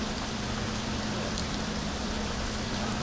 Warwick Blvd, Kansas City, MO - October 06 2018 thunderstorms